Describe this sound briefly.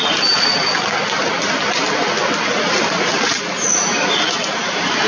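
Outdoor forest ambience: a steady hiss with a few short, high chirps and scattered sharp clicks.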